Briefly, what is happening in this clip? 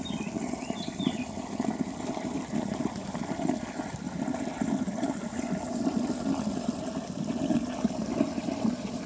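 Shallow stream flowing over a bed of pebbles and small rocks, heard close up as a steady rush and gurgle of water.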